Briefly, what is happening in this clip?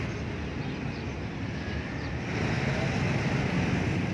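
Street traffic noise: cars and motorbikes passing on a busy road, a steady continuous rumble.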